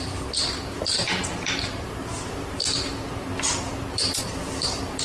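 Blackjack table clatter: a scattered string of light, sharp clicks and taps as the dealer collects the cards and casino chips from the felt, over a steady low hum.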